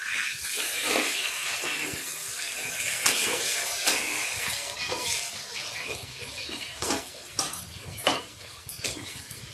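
Chicken pieces sizzling as they fry in hot mustard oil in a kadhai, the hiss strongest in the first few seconds. From about three seconds in come scattered sharp clinks of a spatula against the metal pan as the pieces are turned over.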